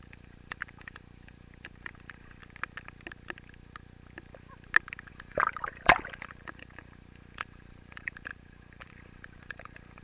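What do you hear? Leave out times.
Water splashing and sloshing as children play in shallow water in the rain, with a steady low water background.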